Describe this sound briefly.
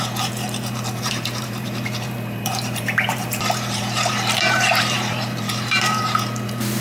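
Pickle brine stirred briskly with a silicone spatula in a glass bowl.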